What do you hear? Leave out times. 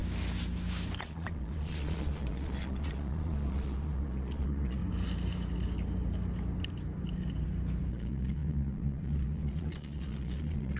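A knife blade scraping along a split of dry wood, carving curled shavings for a feather stick.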